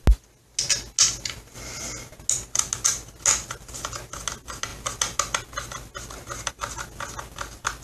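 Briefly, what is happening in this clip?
White plastic shell of a bird-shaped sensor enclosure being handled and fitted shut: irregular clicks, scrapes and rattles of the plastic parts.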